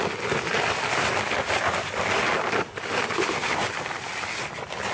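Fine horticultural sand pouring out of a plastic bag onto compost, with the bag rustling as it is shaken. It makes a rushing hiss that swells and fades unevenly.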